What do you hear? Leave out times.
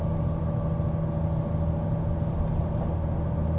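Mercedes-Benz O405NÜ bus's diesel engine running steadily, with a higher whine above it that drifts slowly in pitch.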